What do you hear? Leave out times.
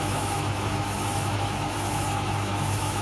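Hoover Dynamic Next DXOA 68C3R-80 washing machine turning its empty drum on a spin-only programme: a steady motor hum.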